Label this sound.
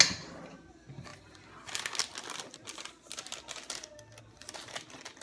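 plastic pouch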